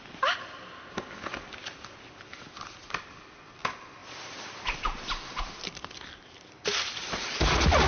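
Light clinks and knocks of a container being handled over a plastic tub. About seven seconds in, a sudden loud rushing hiss with a deep rumble starts and swells as a thick white cloud of fog erupts from the tub.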